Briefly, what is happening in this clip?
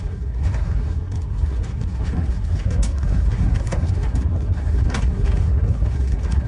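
Vehicle driving on a gravel road, heard from inside the cab: a steady low rumble of engine and tyres on gravel, with scattered small ticks.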